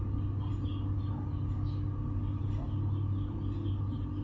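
Steady low mains hum from a switched-on amplifier and its bare speakers, with no signal playing. Faint soft ticks of typing on a phone's on-screen keyboard come through it.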